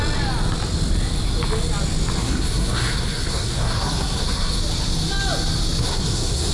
Haishan Rd., Tucheng Dist. - In the small park
In the small park, Close to school, Bird calls, Cicadas called
Binaural recordings
Sony PCM D50 + Soundman OKM II